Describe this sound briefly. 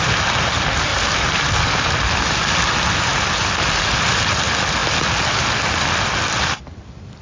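Pieces of deer steak sizzling steadily in a cast-iron skillet over a campfire.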